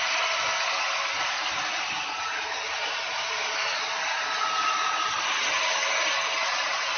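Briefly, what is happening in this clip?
Angle grinder running with its grinding disc pressed against the steel knife of a wood planer's cutterhead, sharpening it: a steady high grinding hiss over the motor's whine, whose pitch wavers slightly.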